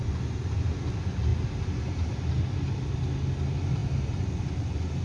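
Car driving along the road, heard from inside the cabin: a steady low rumble of engine and road noise.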